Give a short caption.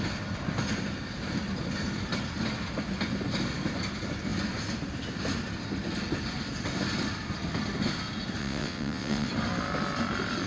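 Sukkur Express passenger coaches rolling past close by, a steady rumble with the clickety-clack of wheels over the rail joints.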